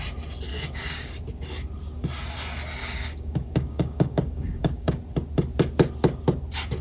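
A glue stick rubbed across cardstock, then tapped down in a quick run of dabs, about five a second, for roughly four seconds.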